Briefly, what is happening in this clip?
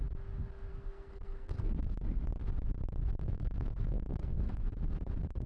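Strong wind buffeting the microphone, a heavy low rumble.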